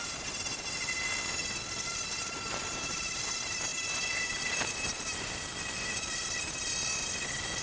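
Pneumatic air file (straight-line sander) running steadily with a high hiss and whine as it is pushed along a car trunk lid, sanding the body work with 150-grit paper.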